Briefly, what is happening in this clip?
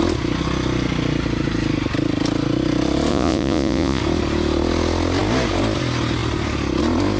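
Husqvarna FX 350 dirt bike's four-stroke single-cylinder engine running at changing throttle while being ridden along rough singletrack, heard from on the bike.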